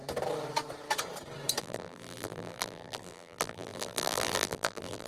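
Two Beyblade X spinning tops in a plastic stadium, whirring with a steady hum and clacking sharply several times as they strike each other and the stadium wall.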